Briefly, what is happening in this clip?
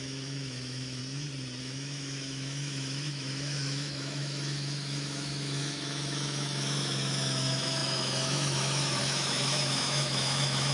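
Hot farm pulling tractor's diesel engine running hard under load while dragging a weight-transfer sled: a heavy, steady engine note with a high whine over it. It grows louder as the tractor comes closer.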